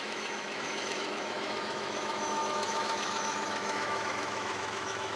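GE AC4400CW-type diesel locomotive running as the train's rear distributed-power unit as it passes, its engine giving a steady hum with a thin whine over it. The wheels roll over the rails beneath.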